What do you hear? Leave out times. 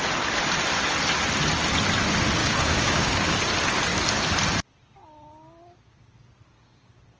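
Heavy rain pouring down steadily.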